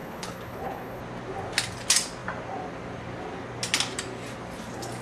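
Metal potato ricer and spoon clinking as boiled carrots are loaded into the ricer and squeezed through: a handful of sharp, scattered clicks and knocks, the loudest about two seconds in, over a faint steady hum.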